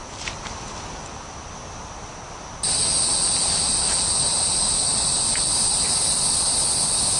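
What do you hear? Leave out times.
Steady high-pitched chorus of evening insects at a wooded pond.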